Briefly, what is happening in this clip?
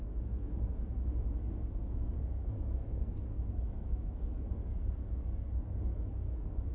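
Steady low rumble of road and engine noise heard inside the cab of a moving 2022 Toyota Tundra pickup.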